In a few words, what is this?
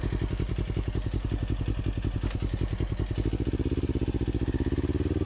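motorcycle engine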